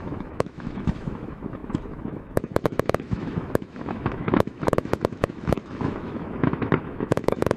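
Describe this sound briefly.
Fireworks display: aerial shells bursting in a dense, unbroken run of sharp, overlapping bangs.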